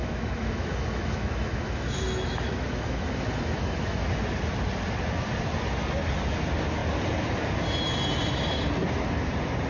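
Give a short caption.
Low, steady drone of fire apparatus diesel engines running at the scene, mixed with highway rumble.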